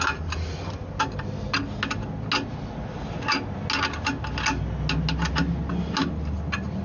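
Sharp metallic clicks of a spanner tightening the clamp nuts on a lathe faceplate, at irregular spacing with some quick runs, over a low steady hum.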